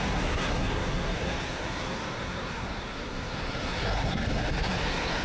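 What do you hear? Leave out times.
Rough winter sea at high tide.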